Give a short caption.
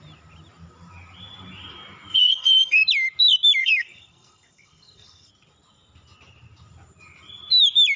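Oriental magpie-robin singing in two loud bursts of rapid, swooping whistled notes.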